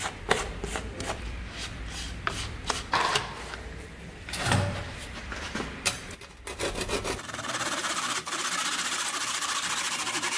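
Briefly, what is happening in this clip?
Steel chisel scraping and paring crumbling, beetle-damaged wood out of an old table rail: runs of short scraping strokes.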